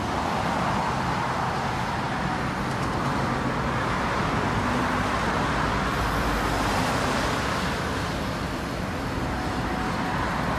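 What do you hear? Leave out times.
Road traffic going by: a steady rush of tyres and engines that swells and fades as cars pass, several times over.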